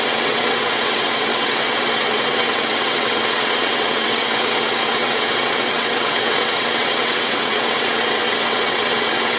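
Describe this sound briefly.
Dumore toolpost grinder running steadily on a lathe, its wheel grinding the conical point of a steel lathe center and throwing sparks; a loud, even motor whine and grinding hiss.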